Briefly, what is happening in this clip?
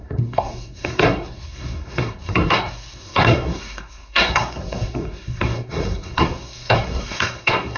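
Long thin wooden rolling pin (oklava) rolling out thin börek dough on a floured worktop: a quick, irregular run of wooden rubbing strokes and light knocks as the pin is pushed back and forth.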